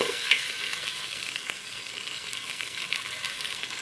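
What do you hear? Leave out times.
Cut okra sizzling steadily as it fries in oil in an aluminium pot, with a few light clicks of the metal slotted spoon against the pot.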